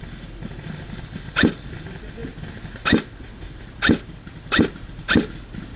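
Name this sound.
airsoft gun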